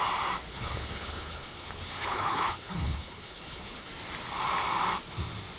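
Central Asian Shepherd Dog (alabai) snoring in its sleep: three slow breaths about two and a half seconds apart, each a wheezy hiss followed by a short low snore.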